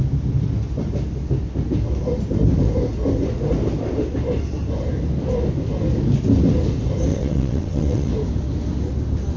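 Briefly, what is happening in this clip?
ES2G Lastochka electric train running at speed, heard from inside the carriage: a steady low rumble of wheels on rail. Three short sharp clicks stand out, spread through it.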